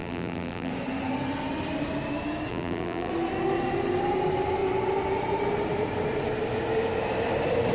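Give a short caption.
Commuter train set 6057F, fitted with trial permanent-magnet synchronous traction motors, accelerating away from a station platform: the motors and their inverter give a whine of several tones that rises steadily in pitch, over wheel and rail noise.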